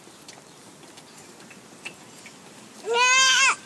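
A toddler's short, high-pitched wavering cry, under a second long, about three seconds in.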